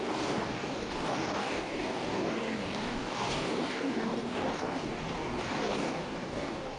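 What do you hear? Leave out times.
Muddy water sloshing and splashing as many people wade through a shallow pond, working bamboo cone fish traps, with wind on the microphone.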